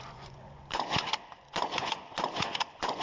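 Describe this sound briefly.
Gunfire.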